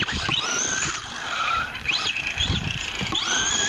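RC buggy's Arrma BLX185 2050 kV brushless motor whining on 4S LiPo power, rising and falling in pitch several times as the buggy accelerates and lets off, with low thumps underneath.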